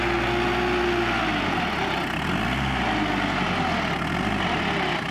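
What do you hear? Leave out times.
Kubota tractor's diesel engine running as the tractor pushes and grades soil with its front blade.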